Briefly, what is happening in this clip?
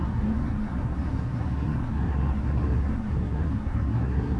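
Inside an Ikarus EAG E94 city bus on the move: the engine drones under a steady low rumble and road noise.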